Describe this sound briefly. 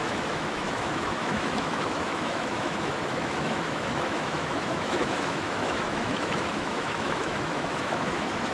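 River water running over boulders: a steady, even rush with no pauses.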